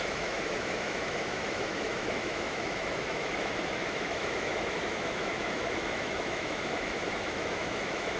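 Steady rush of water from a small stream spilling over a low concrete dam.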